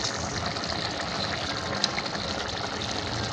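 Mutton liver and tomatoes cooking in oil and their own juices in a pot: a steady, quiet sizzling bubble with faint crackles, and a small tick about two seconds in.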